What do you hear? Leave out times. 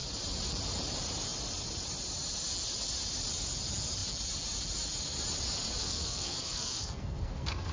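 Small fishing boat at sea: low rumble of water against the hull.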